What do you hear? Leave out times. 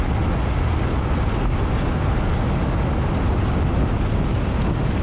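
Road and wind noise of a Jeep Wrangler JKU driving a rough road, picked up by a camera under the vehicle beside the front wheel.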